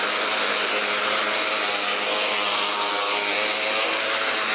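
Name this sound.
string trimmer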